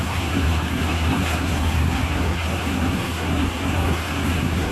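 A van's engine running steadily at low speed as its wheels push through floodwater, with a constant rush and splash of water thrown up around the tyres.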